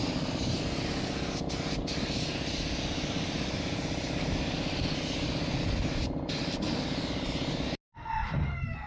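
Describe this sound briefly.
Air-fed paint spray gun hissing steadily while spraying primer, over a steady hum.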